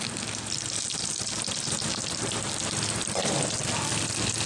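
Chicken tikka pieces sizzling and crackling in a little hot oil in a metal pan, being browned on their second side. A metal spatula knocks against the pan once, loudly, about three seconds in.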